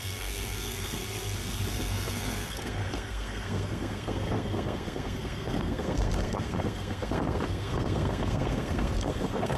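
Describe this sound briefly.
Wind buffeting a GoPro's microphone on a moving racing bicycle, a steady low rumble with road noise and scattered short knocks.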